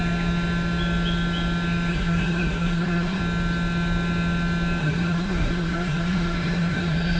Borne Sulinowo, Polska - Sewage treatment plant @ Borne Sulinowo
sound recorded at the gate to sewage treatment plant @ borne Sulinowo. Binaural records